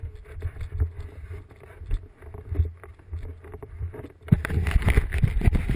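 Irregular rumbling and scraping noise on the camera's own microphone from wind and handling, with scattered knocks; it turns louder and denser about four seconds in and cuts off abruptly at the end.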